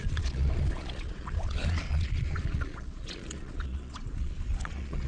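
Choppy lake water lapping and splashing right at the microphone, with many small irregular splashes over a steady low wind rumble on the microphone.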